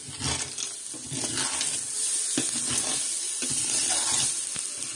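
Hot water poured into a stainless steel pot of rice and peas frying in oil, splashing and sizzling as it hits the hot pan, with a wooden spoon scraping and knocking against the pot several times.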